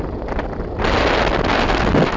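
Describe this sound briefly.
Wind buffeting the microphone of a phone carried on a moving motorbike, with low road and engine rumble beneath.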